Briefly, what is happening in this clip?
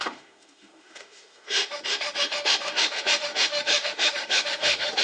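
A few light handling clicks.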